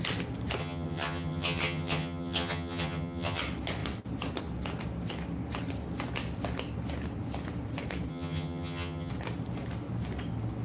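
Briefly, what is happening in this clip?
Tarot cards being shuffled by hand.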